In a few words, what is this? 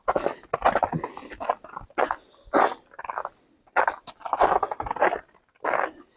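footsteps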